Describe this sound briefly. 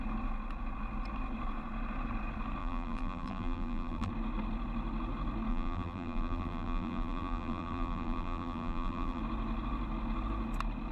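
Suzuki Bandit 1200's air/oil-cooled inline-four engine idling steadily while the bike stands in traffic.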